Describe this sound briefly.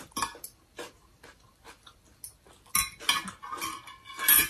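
Metal spoon and fork scraping and clinking against a plate while scooping up the last scraps of food, in uneven clusters of sharp scrapes.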